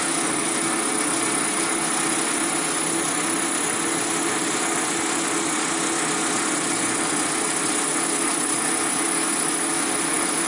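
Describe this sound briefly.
Metal lathe running under load while its tool post cutter rough-turns a pen blank.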